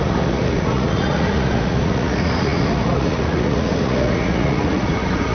Ascolto il tuo cuore, città. I listen to your heart, city. Several chapters **SCROLL DOWN FOR ALL RECORDINGS** - Wednesday evening with birds and swallows in the time of COVID19 Soundscape
"Wednesday evening with birds and swallows in the time of COVID19" Soundscape
Chapter LXXXIX of Ascolto il tuo cuore, città, I listen to your heart, city.
Wednesday, May 27th 2020. Fixed position on an internal terrace at San Salvario district Turin, seventy-eight days after (but day twenty-four of Phase II and day eleven of Phase IIB and day five of Phase IIC) of emergency disposition due to the epidemic of COVID19.
Start at 8:05 p.m. end at 8:52 p.m. duration of recording 46’38”
Torino, Piemonte, Italia, 27 May 2020, 20:05